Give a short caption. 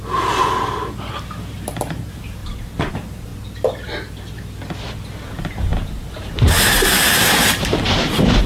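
A man choking on a mouthful of cinnamon and pepper spray: quiet breathing.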